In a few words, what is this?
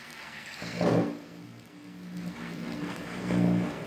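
car exhaust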